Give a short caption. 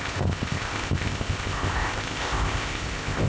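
Strong wind rushing over a stormy sea.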